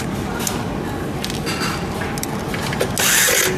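Electric screwdriver running in short bursts as it backs screws out of a metal instrument case: a brief high whir at the start, a few light clicks, then another whir of about a second near the end.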